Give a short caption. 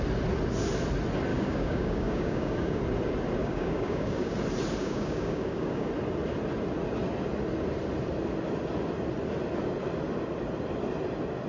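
New York City Subway A train pulling out of the station, its steel wheels rumbling on the rails and fading away as it leaves.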